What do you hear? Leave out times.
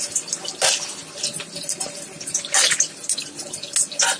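Hot frying oil dripping back into a kadhai from a wire-mesh strainer full of freshly fried aloo bhujia sev, with scattered light drips and metal taps of the spoon against the strainer.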